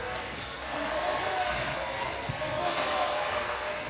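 Volleyball rally in an indoor sports hall: the ball is struck, with a sharp low knock about two and a half seconds in, over a steady murmur of the crowd in the hall.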